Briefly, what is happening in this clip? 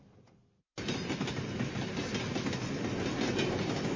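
Several toy trains running on plastic track: a dense, steady clatter of their wheels rolling over the rails and joints.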